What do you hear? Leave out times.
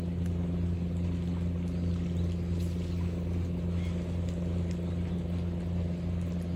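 A motor running steadily, a low even hum with a pitched drone that does not change in pitch or loudness.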